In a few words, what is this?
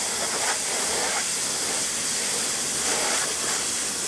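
pressure washer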